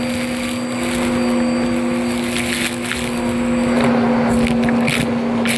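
Vacuum cleaner running with a steady motor hum as its floor head sucks up heavy carpet debris: grit, lint and small hard bits crackle and rattle up the wand in quick spurts, coming more often in the last two seconds.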